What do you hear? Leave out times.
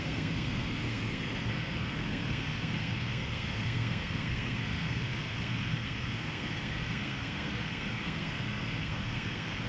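Steady industrial rushing noise inside a cement plant's clinker grate cooler, with the rotary kiln firing beyond: a constant hiss over a low hum, with no breaks or impacts.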